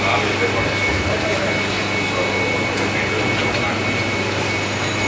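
Steady electrical hum of kitchen equipment with a constant high whine above it, and faint voices in the background.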